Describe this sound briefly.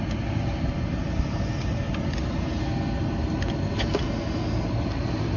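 Steady low engine rumble in the background, with a few faint, sharp clicks.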